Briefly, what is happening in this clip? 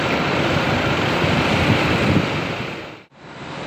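Double-decker coach's diesel engine pulling away, heard through heavy wind noise on the microphone.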